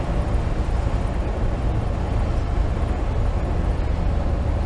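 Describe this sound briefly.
1967 Austin-Healey 3000 Mk III's straight-six engine, fed by twin SU carburettors, running as the car drives along the road, with wind and road noise. The engine note steps up and down a few times.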